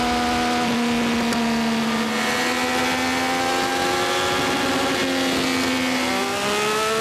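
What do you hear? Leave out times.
Triumph Speed Triple 1200 RS inline three-cylinder engine with an aftermarket Zard exhaust, running on a dyno.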